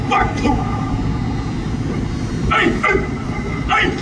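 Shouted drill commands given to a line of Marines with rifles: short, sharp two-part calls, one pair near the start and another about 2.5 seconds in, with a third starting at the very end, over the steady noise of a stadium crowd.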